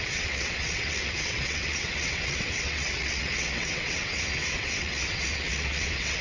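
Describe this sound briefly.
Steady chorus of night insects chirping: a continuous, fast, even trill that never breaks.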